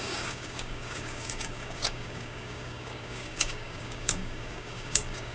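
Light taps, clicks and rustles of hands working cardstock on a tabletop as small foam adhesive dots are pressed onto paper apron cutouts. About five sharp ticks are scattered through, over a low steady hum.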